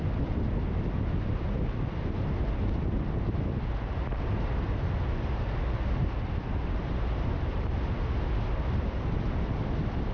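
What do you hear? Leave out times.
Steady, even rush of a car driving on a wet road in the rain: tyre and road noise with wind, deepest in the low end, with no engine note standing out.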